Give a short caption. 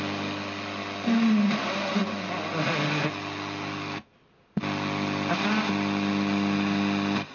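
FM radio of a National RX-C5604 portable stereo being tuned: a steady hum and hiss, with snatches of broadcast sound as the dial passes stations.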